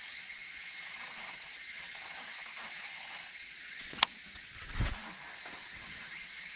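Steady high insect chorus, with a sharp click about four seconds in and a short low thud just after.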